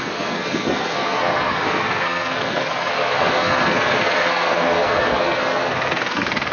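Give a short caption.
Aircraft turbine engines running, steady tones over a rushing noise.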